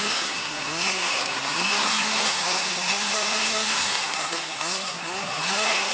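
Two-stroke chainsaw engine revved up and down again and again, its pitch rising and falling about once a second.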